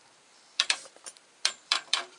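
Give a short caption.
Hand work on a metal antenna mount: a quick run of sharp clicks and knocks.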